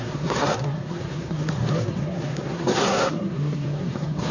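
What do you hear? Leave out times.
Hands squeezing and crumbling dry lumps of white cement into powder, giving soft, crunchy, dusty crumbles at irregular moments.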